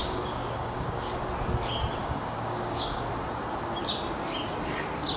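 Small birds chirping: short, high chirps, some sliding downward, repeated many times over a steady low background hum.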